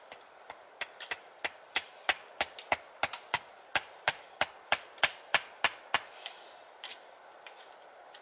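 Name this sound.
axe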